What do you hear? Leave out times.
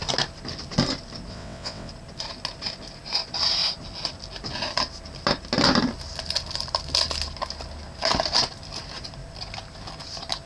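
A cardboard trading-card box is opened and its wrapped card packs handled: irregular rustling and crinkling of packaging, broken by sharp clicks and taps, a few of them much louder.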